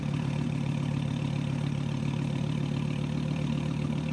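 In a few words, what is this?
car engine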